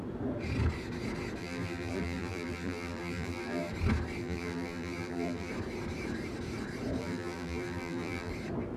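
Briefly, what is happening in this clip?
Steady wet gritty rubbing of an object stroked back and forth on a white waterstone during sharpening, with a few dull knocks now and then.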